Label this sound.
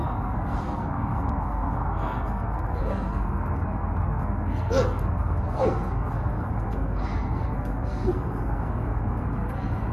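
ambience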